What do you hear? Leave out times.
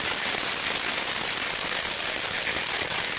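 Weco Star Spider firework ground fountain burning: a loud hissing spray of sparks with dense crackling.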